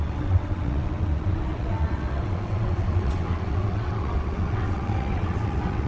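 MTR M-Train electric multiple unit running through a tunnel, heard inside the passenger car: a steady low rumble with a faint whine above it.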